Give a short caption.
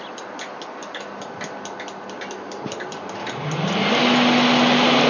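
Class 91 electric locomotive standing at the platform.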